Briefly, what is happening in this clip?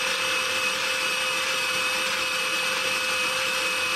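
Small electric motor running with a steady high whine.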